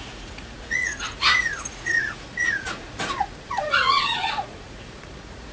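Mame shiba puppy whimpering: a string of about six short, high whines, each falling in pitch, the last one longer.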